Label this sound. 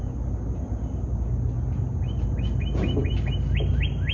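bird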